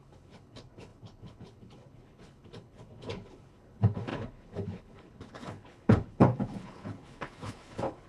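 Scattered knocks, thumps and rustling of someone moving about and handling things, growing louder and more frequent from about three and a half seconds in.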